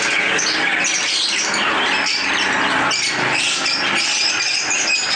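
A crowd of caged lovebirds chirping and squawking continuously, many short high calls overlapping.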